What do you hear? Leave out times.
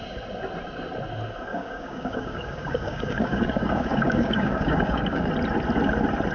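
Scuba regulator breathing heard underwater on the camera: rushing bubble noise from exhalations that swells and fades in long breaths.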